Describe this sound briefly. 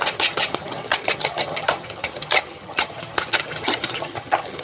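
Hand mixing thick wheat- and rice-flour batter in a stainless steel bowl: irregular wet squelches and sharp clicks as the fingers squeeze the batter and knock the bowl. The batter is being worked smooth so it does not go lumpy.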